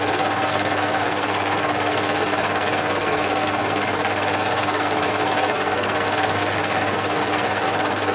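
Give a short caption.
Film projector running steadily: a continuous mechanical whirr with a steady hum.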